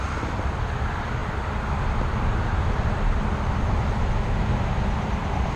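Steady low rumbling noise of wind buffeting the camera's microphone.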